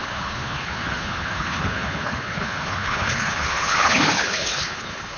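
A road vehicle going past: a rushing noise swells to a peak about four seconds in and falls away, over a steady low rumble.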